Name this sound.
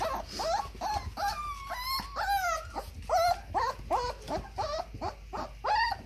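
puppy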